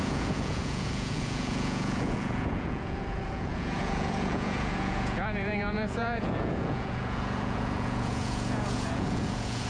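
A fire truck's engine running steadily while a water stream from its nozzle hisses onto the ground. About five and a half seconds in, a brief wavering, voice-like call lasts about a second.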